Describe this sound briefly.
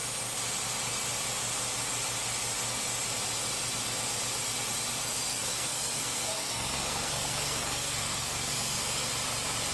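Timberking B-20 portable bandsaw mill running steadily, its engine driving the band blade through a white oak log.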